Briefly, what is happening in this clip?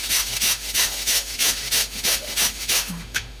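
Cabbage being grated on a flat stainless-steel hand grater.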